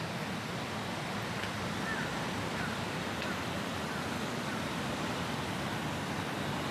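Steady outdoor ambient noise, an even hiss of distant traffic and wind, with a few faint short chirps.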